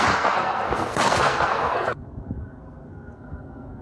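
Loud crackling, hissing noise in two bursts that cuts off abruptly about two seconds in, followed by a quieter background with a faint steady hum.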